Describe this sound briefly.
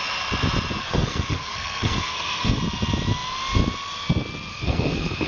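Electric drill spinning a sanding pad against a plastic headlight lens.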